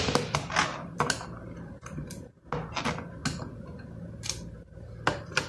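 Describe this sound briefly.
Irregular small clicks and scrapes of a small screwdriver working the screws out of the plastic bottom cover of an Asus X409M laptop, over a steady low hum.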